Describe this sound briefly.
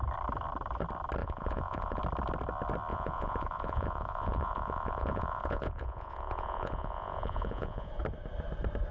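Muffled underwater rumble and water movement picked up by a pole-mounted camera in a waterproof housing, with frequent small clicks and knocks.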